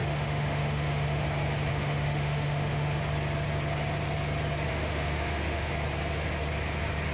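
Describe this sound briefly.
Sawmill band saw machinery running with a steady mechanical hum and hiss.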